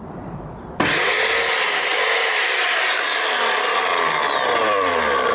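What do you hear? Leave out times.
Electric mitre saw cutting a wooden batten: after a sharp click.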